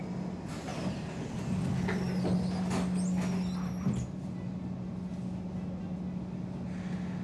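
Singapore MRT train's door-closing chime finishing, then the doors sliding shut with a louder stretch of rumbling and knocks that ends in a thud about three and a half seconds in, over the train's steady electrical hum.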